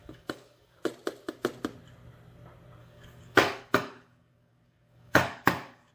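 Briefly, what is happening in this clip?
Small metal clicks and taps of tweezers against lock parts while a lock cylinder is taken apart.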